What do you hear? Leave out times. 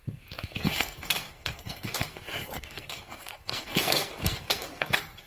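Saint Bernard puppy chewing on a bison bully stick.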